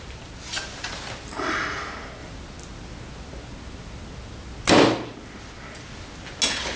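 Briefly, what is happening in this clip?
A compound bow being shot.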